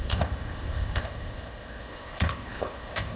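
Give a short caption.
Computer keyboard keys clicking as a word is typed: two single taps.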